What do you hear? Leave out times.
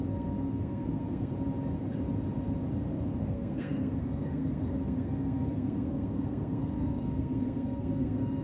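Cabin noise of an Airbus A320neo (A320-251N) climbing just after takeoff: its CFM LEAP-1A engines run at climb power as a steady drone, with a steady hum and a thin, even whine on top.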